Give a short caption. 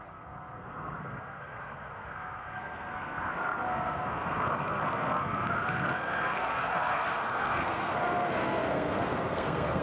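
Airbus A380's four Rolls-Royce Trent 900 turbofans at approach power as the airliner flies low past on final approach.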